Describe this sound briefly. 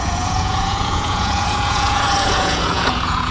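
ARRMA Limitless RC car's brushless motor and drivetrain whining as the car is driven slowly on asphalt.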